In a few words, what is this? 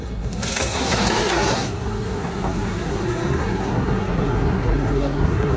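engine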